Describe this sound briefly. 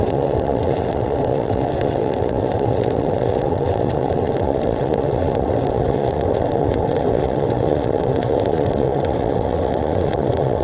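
Stick-welding (shielded metal arc) electrode arc sizzling steadily and evenly while an overhead stringer bead is run on the cap pass of a groove-weld test plate.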